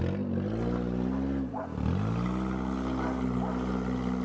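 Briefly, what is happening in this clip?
1992 Toyota Corolla's four-cylinder engine under hard throttle on the run-up to a jump.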